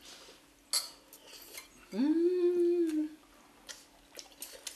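Cutlery and dishes clinking during a meal, with one sharp clink about a second in. About two seconds in comes the loudest sound: a drawn-out vocal sound that slides up in pitch and holds for about a second.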